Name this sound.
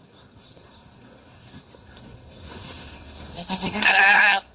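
goat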